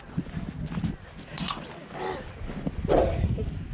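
Children's voices outdoors with a short loud cry near the end, and two quick sharp clicks about halfway through.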